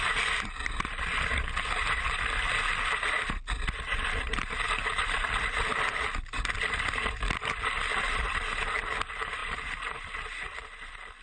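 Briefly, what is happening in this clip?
Skis hissing through snow with wind rushing over the action camera's microphone during a downhill run.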